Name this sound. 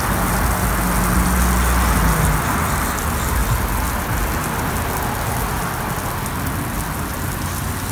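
garden hose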